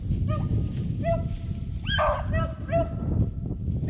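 Rabbit hounds barking, short barks about two a second with one longer bark about two seconds in, over a steady low rumble.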